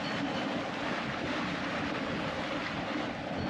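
Sailing yacht under way: wind and the sea rushing along the hull, with wind buffeting the microphone.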